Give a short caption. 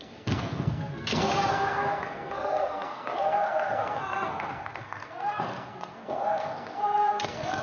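Kendo players' kiai: long, drawn-out high yells.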